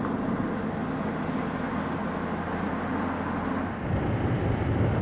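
BMW 6-Series Coupe driving along a road: a steady engine hum under tyre and wind noise, turning into a rougher low rumble about three and a half seconds in.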